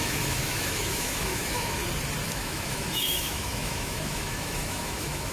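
Steady road traffic noise from vehicles passing on an adjacent street, with a brief high-pitched sound about three seconds in.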